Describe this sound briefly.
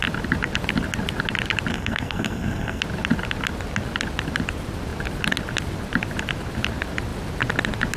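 Rain pattering.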